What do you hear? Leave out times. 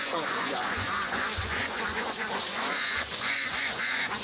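Ducks quacking over and over in quick succession.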